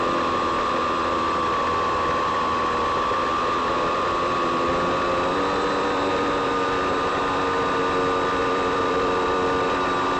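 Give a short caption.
Electric motor and propeller of an FPV model plane whining steadily at low power through the onboard microphone, the pitch wavering slowly.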